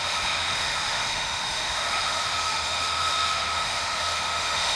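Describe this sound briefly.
F-35A Lightning II's Pratt & Whitney F135 turbofan running at ground idle: a steady rush of jet noise with several high whining tones that hold a constant pitch.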